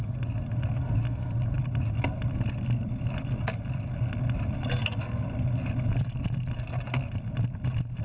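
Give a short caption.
Mountain bike ridden fast over a rough dirt singletrack, heard from a camera on the handlebars: a loud, steady rumble of wind buffeting and tyre noise, with many small clicks and rattles from bumps in the trail.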